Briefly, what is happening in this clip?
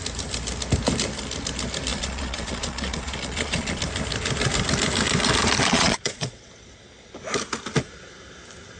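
Quadruped robot dog walking over rough ground: rapid mechanical clicking and ticking from its legs.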